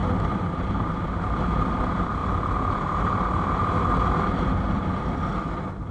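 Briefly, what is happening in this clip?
Yamaha R15 V4's single-cylinder engine running under way as the motorcycle pulls away and picks up speed.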